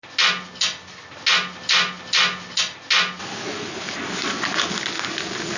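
A run of seven sharp, ringing taps or knocks at about half-second spacing, then steady room tone with a few faint light clicks.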